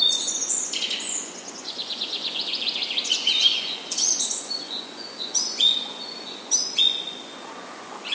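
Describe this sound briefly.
Songbirds singing, many quick, high chirps and trills overlapping.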